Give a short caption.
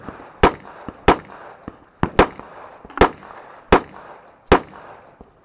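Rifle fire from a competitor shooting a stage: sharp shots, many in quick pairs, each with a short ring-out.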